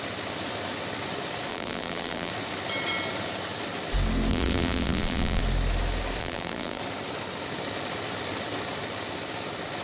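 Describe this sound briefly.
Paddy thresher at work.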